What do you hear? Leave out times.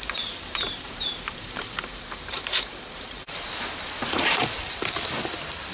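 Birds chirping in short repeated series over rubbing from hand work on a hatchet's wooden handle.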